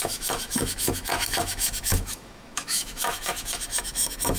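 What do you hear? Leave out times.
Hand scraper pushed in repeated short strokes across a glued-up hardwood cutting-board panel, scraping off dried glue squeeze-out.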